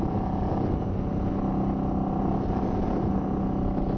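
Custom Indian Scout Bobber's V-twin engine through an aftermarket Vance & Hines slash-cut exhaust, running loud and even at a steady cruise, its pitch holding constant while the bike is ridden.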